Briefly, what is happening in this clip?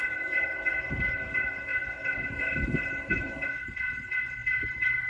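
Union Pacific GE freight locomotives (an ET44AC leading) sound their multi-chime horn in several blasts while approaching.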